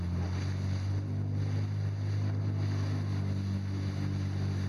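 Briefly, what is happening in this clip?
Jet ski engine running at low speed, with wind on the microphone and water noise.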